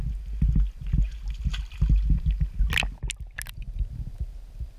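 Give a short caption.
Water sloshing and gurgling against a waterproof action-camera housing at the sea surface, over a low rumble.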